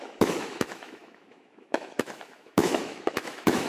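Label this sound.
fireworks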